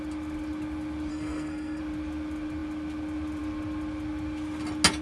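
A steady mechanical hum with one constant low tone. About five seconds in, a single sharp knock of metal as the cut sheet-steel arch piece is handled on the steel bench.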